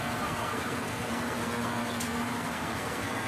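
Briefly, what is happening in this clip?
Ambient noise of a busy amusement-ride loading station: a steady low machine hum under a dense wash of background noise and indistinct voices.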